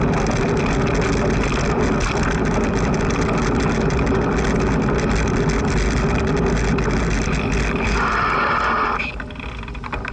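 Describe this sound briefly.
Wind and road noise on a moving bicycle's camera: a steady loud rush with a low hum from the tyres on tarmac.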